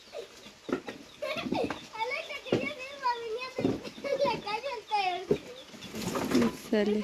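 Indistinct, fairly quiet voices of children talking and calling in short phrases, starting about one and a half seconds in.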